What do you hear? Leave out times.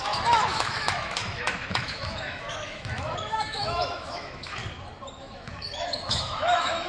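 A basketball being dribbled and bounced on a hardwood gym floor during play, with players' and spectators' voices and shouts filling the large gymnasium.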